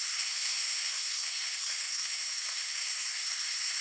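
Chicken pieces and onion frying in olive oil in a frying pan, with crushed tomato on top: a steady, even sizzle.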